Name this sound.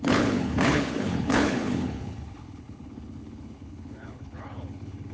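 motorcycle engine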